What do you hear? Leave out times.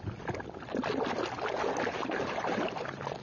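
Muddy, foamy water sloshing and splashing in a plastic tub as a hand swishes and scrubs a toy in it, in irregular splashes.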